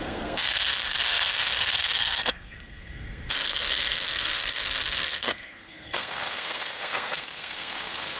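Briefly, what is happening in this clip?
MIG welder arc crackling and hissing on steel in three runs.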